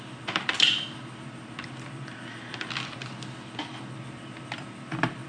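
Small plastic clicks and rattles of a USB charging cable being handled and plugged into a USB port, the sharpest clicks about a second in and near the end, over a low steady hum.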